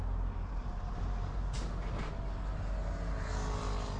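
Semi-truck engine running steadily, heard from the cab, with a faint falling whine as the truck slows. There are two short, sharp air hisses about two seconds in.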